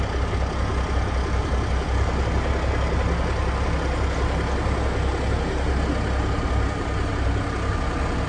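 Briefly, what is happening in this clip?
A large engine running steadily with an even low throb, with a few short knocks.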